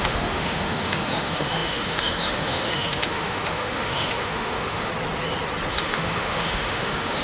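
Small birds chirping in short, high, repeated calls over a steady outdoor background hum.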